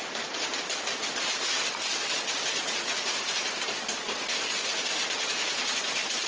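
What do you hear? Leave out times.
Wet, soapy hands patting and pressing a damp wool felt heart on bubble wrap.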